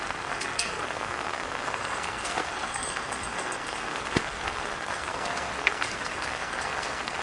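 Steady rain falling, an even hiss with a few louder single taps of drops now and then.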